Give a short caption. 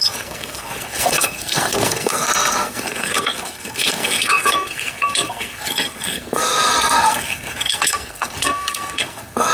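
Metal clinks and clicks of tools and bolts during hand work on an engine's water pump pulley, with rustling of gloved hands.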